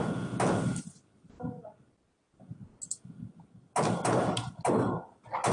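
Several short bursts of rustling and knocking close to the microphone, with silent gaps between them: handling noise as someone moves about at the computer.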